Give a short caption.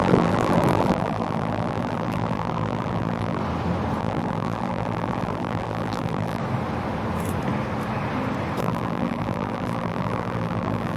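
Freeway traffic: vehicles passing, their engine and tyre sound falling in pitch as they go by, over a steady road hum.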